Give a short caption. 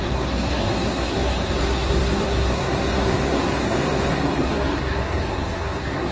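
Heavy truck's diesel engine running steadily close by: a deep, even low hum with a dense wash of mechanical noise above it.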